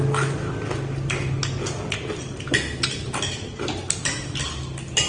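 Metal spoon clinking and scraping against a ceramic bowl of vegetable stew, a series of light, irregular clicks, one ringing briefly near the end. A steady low hum runs underneath.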